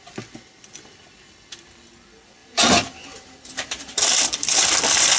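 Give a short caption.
Hands rummaging among small parts and tools on a workbench. A few light clicks and knocks come first.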